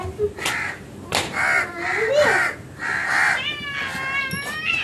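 Cat meowing: a sharp click about a second in, then several short raspy calls, and a longer drawn-out meow near the end.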